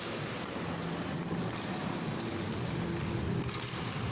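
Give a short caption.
Steady ambience of a large indoor ice rink during a hockey game.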